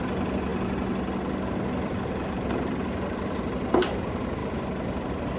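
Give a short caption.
New Flyer C40LF CNG city bus engine running, with street traffic around it.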